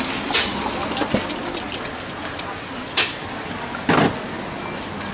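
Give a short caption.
Metal ladle knocking and scraping against a steel wok while stir-frying: about six sharp, irregular strikes.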